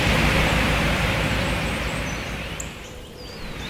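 Steady background hiss with a low hum, dipping briefly about three seconds in, then a faint click near the end.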